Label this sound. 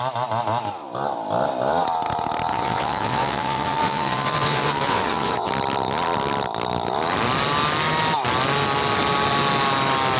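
chainsaw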